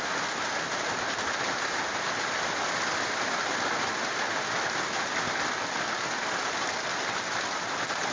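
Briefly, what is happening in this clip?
Steady heavy rain falling on a corrugated metal roof overhead and on the surrounding trees and mud, with runoff spilling from the roof edge.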